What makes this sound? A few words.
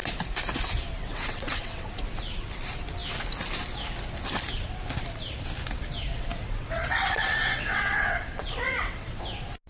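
rooster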